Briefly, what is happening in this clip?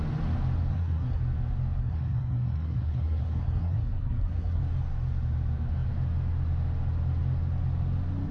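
Caterpillar 615C elevator scraper's diesel engine running steadily, heard from inside the cab. A higher hum swells and fades a few times over the steady drone.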